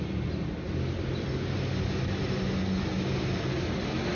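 A motor vehicle's engine running steadily, a low hum with road noise growing louder from about one and a half seconds in.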